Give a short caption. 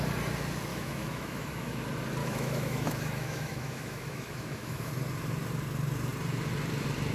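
An engine running steadily.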